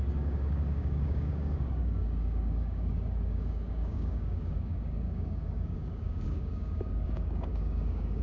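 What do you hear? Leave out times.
Cabin noise inside a moving city bus: a loud, steady low engine drone under road and tyre noise.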